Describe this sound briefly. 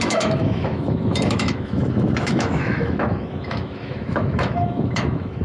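Steel wire-rope cables and chain being pulled and handled along a trailer's steel side rail, giving irregular clusters of metallic clinks, rattles and scrapes.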